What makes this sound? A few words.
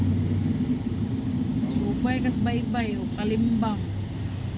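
vehicle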